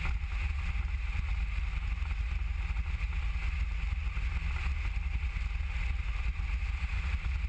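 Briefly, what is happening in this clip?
Mango velomobile riding along a road: a steady low rumble with a hiss on top from its rolling and the wind over the shell, unbroken throughout.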